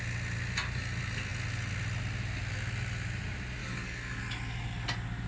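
Diesel engine of a soil-laden six-wheel dump truck running steadily as the truck drives off, its low hum easing about two-thirds of the way in. A few light clicks.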